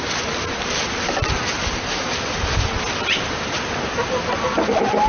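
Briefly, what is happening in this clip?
Chickens clucking softly.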